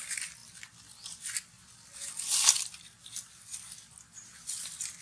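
Dry fallen leaves crackling and rustling in short irregular bursts as monkeys move and forage in the leaf litter, the loudest crackle about two and a half seconds in.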